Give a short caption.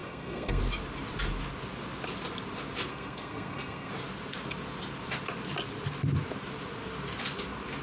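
Scattered light clicks and taps of small parts being handled, as fingers press a replacement SIM card slot into place on a BlackBerry Z10's circuit board.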